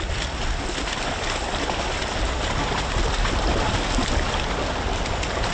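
Wind buffeting the microphone: a steady, gusting low rumble with a hiss over it and scattered faint clicks.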